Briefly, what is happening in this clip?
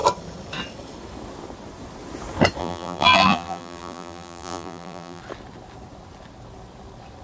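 Metal camp cookware being handled on a Trangia stove: light clicks and clinks as the aluminium kettle is moved off.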